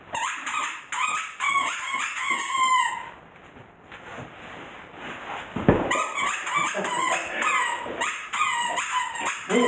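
German Shepherd whining over and over in high, wavering cries, an excited greeting, with a quieter gap near the middle. One sharp thump about five and a half seconds in.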